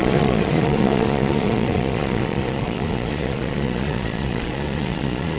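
Subway train running through a tunnel, heard inside the front car: a steady rumble of wheels and running gear, with a low hum that fades out about one and a half seconds in.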